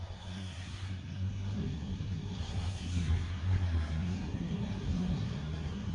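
Steady low machine rumble from building work next door, swelling a little about two and a half to three and a half seconds in.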